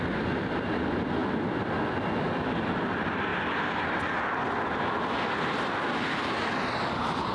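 Boeing 747-8's four GEnx turbofan engines at takeoff thrust as the airliner climbs away: a steady, even jet rumble.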